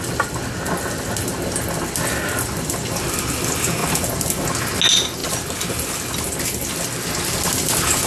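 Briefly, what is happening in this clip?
Gloved hands squishing and rolling a wet ground-meat mixture in a stainless steel bowl to shape meatballs, over a steady low hiss.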